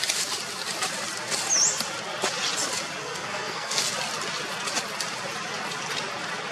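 Outdoor ambience: a steady hiss with scattered faint ticks and one short high chirp about one and a half seconds in.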